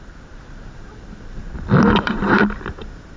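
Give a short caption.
A person's startled cries.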